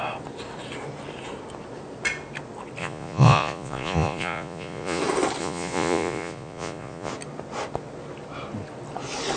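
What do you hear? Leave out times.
Close-miked eating of spicy instant ramyeon noodles and green onion kimchi: several long, noisy slurps of noodles.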